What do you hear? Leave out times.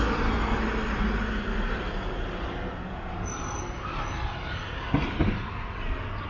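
Street traffic.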